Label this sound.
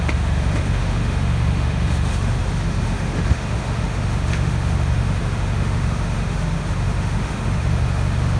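motor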